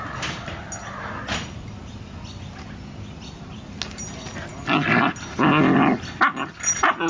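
Two Siberian husky puppies play-fighting, breaking out into several short, loud barks and yelps in the second half.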